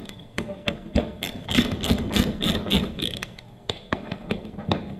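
Socket ratchet worked back and forth to run down the bolts on a pressure washer pump head. Its pawl clicks in quick runs with short pauses, a sound a bit like a duck.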